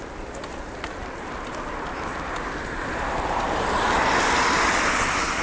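A car passing on a wet road: its tyre hiss swells to a peak about three and a half to four and a half seconds in, then eases. Under it runs a steady low rumble of wind on the microphone from the moving bike.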